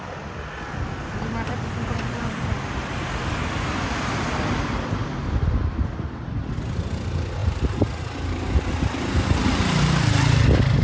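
Road traffic: vehicles passing along a street, with a broad swell of tyre and engine noise about three and a half to four and a half seconds in and a louder, lower passing engine near the end.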